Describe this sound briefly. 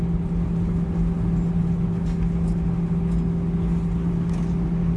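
Cabin noise of an Airbus A319 on its landing roll: a loud rumble of engines and wheels on the runway as the jet slows.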